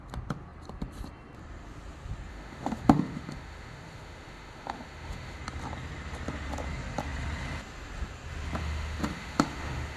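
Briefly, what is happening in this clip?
Handling noises from cardboard and paper craft work: scattered taps and clicks.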